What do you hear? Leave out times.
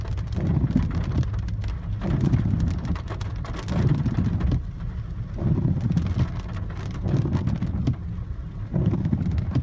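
Heavy rain on a Peugeot 408, heard from inside the cabin.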